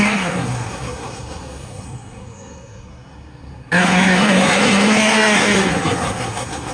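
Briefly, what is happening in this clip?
Lifted pickup trucks revving and accelerating past, one after another. The engine pitch climbs and falls through the loudest stretches.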